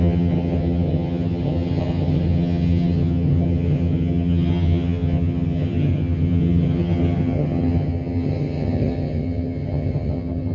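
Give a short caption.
The air-cooled flat-four engine of a 1964 Volkswagen bus pulling off road.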